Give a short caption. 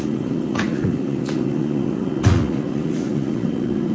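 Hand vegetable peeler scraping strips of skin off an eggplant in a series of short strokes.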